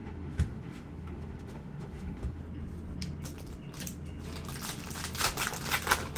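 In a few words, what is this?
card pack wrapper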